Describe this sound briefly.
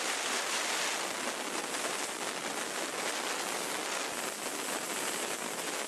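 Sandblaster hissing steadily as its nozzle blasts abrasive against an aluminium motorcycle engine casing to strip it clean.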